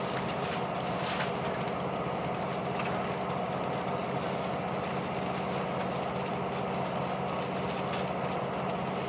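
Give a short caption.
Steady drone of a diesel railcar heard inside the passenger cabin, a low engine hum under an even rumble of running noise, with a few faint ticks.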